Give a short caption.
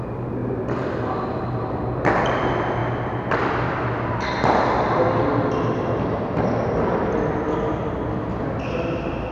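Badminton racket strikes echoing through a large indoor sports hall.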